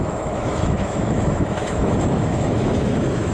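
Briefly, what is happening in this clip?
X 2800-series diesel railcar X 2830 approaching and passing.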